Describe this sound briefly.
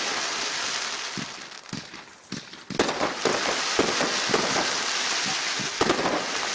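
Consumer fireworks from a display barrage firing.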